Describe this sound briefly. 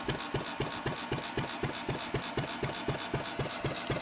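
Fairbanks Morse ZC stationary gas engine running steadily, with an even, rapid exhaust beat.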